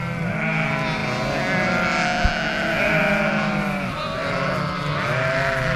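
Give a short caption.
A large flock of sheep bleating, with many calls of different pitches overlapping continuously.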